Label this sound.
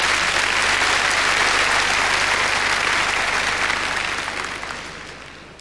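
audience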